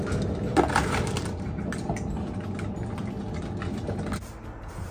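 Dry cat kibble rattling out of a plastic tub into cat bowls: a scatter of small clicks and clatters, loudest about a second in. The clicking drops away after about four seconds.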